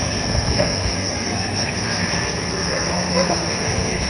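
A steady, high-pitched chorus of insects in the surrounding vegetation, a thin continuous buzz over a faint low rumble.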